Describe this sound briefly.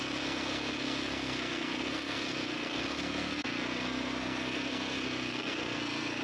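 Italika quad bike's small single-cylinder four-stroke engine running steadily while being ridden.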